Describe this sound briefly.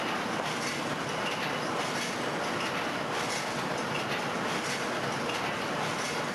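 SY-HD38 automatic square-bottom bag making machine running in production: a loud, steady mechanical clatter with a faint regular ticking beat.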